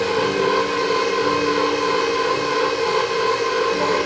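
Electric motor of a KitchenAid Professional HD stand mixer running steadily, its dough hook kneading steamed glutinous rice into mochi, with a low pitch in it that shifts every second or so.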